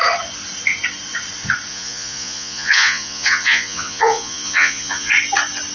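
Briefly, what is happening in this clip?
Plastic toy animals and toy trucks being handled and set down: irregular light clicks and knocks of plastic on plastic.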